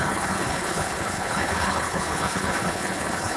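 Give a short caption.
Cheerson CX-20 quadcopter's electric motors and propellers whining steadily, heard close up through the drone's own camera.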